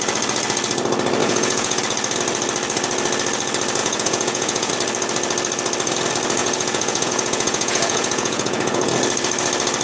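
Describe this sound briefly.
Engine of a large-scale radio-controlled model aircraft running steadily with its propeller turning, a rapid even pulsing.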